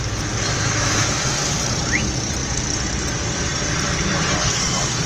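Engine and road noise of a Changan Karvaan Plus van heard inside its cabin while driving in town traffic, a steady low rumble. A short faint rising chirp sounds about two seconds in.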